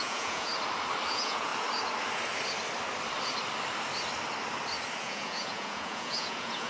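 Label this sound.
bird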